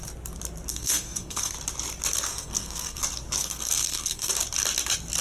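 Plastic packaging of a pack of photos crinkling and rustling as it is handled and opened, with a single sharp click about a second in; the crinkling gets busier from about three and a half seconds in.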